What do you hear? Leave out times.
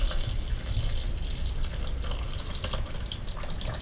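Broth pouring in a stream into a blender jar onto chopped vegetables.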